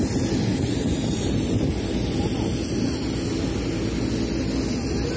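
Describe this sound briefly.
Steady aircraft engine noise on an airport apron, a continuous roar with a high-pitched whine above it.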